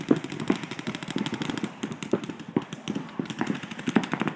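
Paintball markers firing in rapid strings of sharp pops, densest near the end.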